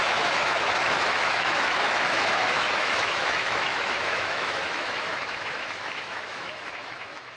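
Audience applauding after the punchline of a joke, the clapping fading out steadily over the last few seconds.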